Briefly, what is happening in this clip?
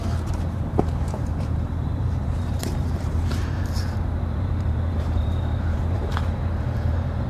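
Steady low background rumble.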